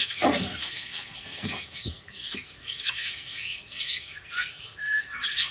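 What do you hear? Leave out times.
Young Ameraucana chicks peeping softly, many short high cheeps.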